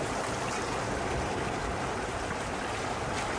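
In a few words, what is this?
sea waves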